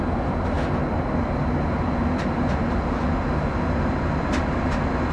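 Steady, loud low rumble of a passenger jet's cabin noise.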